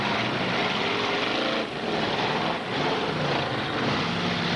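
Demolition derby cars' engines running and revving together in a dense, rough mechanical noise with a low engine hum, dipping briefly about two and three seconds in.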